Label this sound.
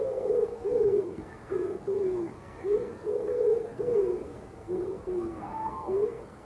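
pigeon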